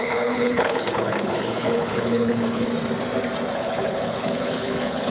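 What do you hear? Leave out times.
CNC cold saw's circular blade cutting through a hard drive's metal casing.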